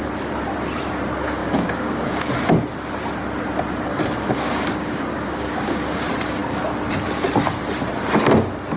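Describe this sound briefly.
A large corrugated cardboard shipping box being handled and opened: scattered knocks, scrapes and thumps of the cardboard being turned, its flaps pulled back and the contents shifted.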